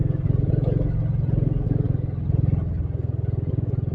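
Engine of a slow-moving road vehicle running steadily at low speed, a continuous low throb of fast even pulses.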